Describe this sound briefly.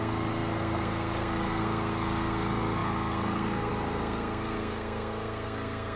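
Underfloor equipment of a stopped electric railcar humming steadily with many even tones.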